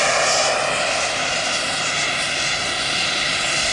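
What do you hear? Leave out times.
Turbine engine of a large RC model Eurofighter Typhoon jet flying past.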